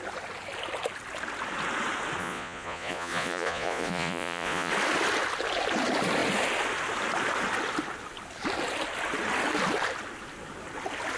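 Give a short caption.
Small waves lapping onto a pebble beach.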